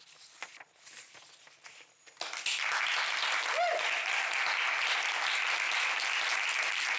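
Audience applauding, starting suddenly about two seconds in after a quiet pause and carrying on steadily.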